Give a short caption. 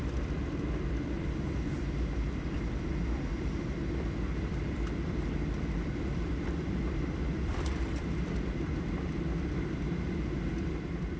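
Steady low rumble of engine and airflow noise inside a jet airliner's cabin on the ground just after landing, with a faint steady high whine above it.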